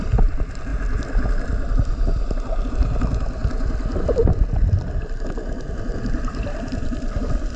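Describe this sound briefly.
Underwater sound of scuba divers breathing through their regulators, with bursts of exhaled bubbles rising past the camera, muffled through the waterproof camera housing.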